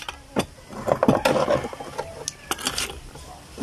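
Oyster shells clicking and scraping as they are handled and pried open, in irregular sharp clicks with a denser patch of scraping about a second in.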